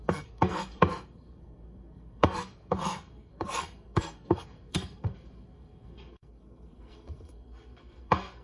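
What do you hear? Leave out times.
Chef's knife chopping fresh parsley on a plastic cutting board.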